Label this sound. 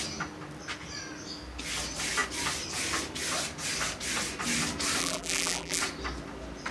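paintbrush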